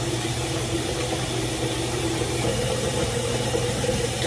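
Bathroom tap running steadily into the sink, a hiss over a low hum, with a short splash near the end.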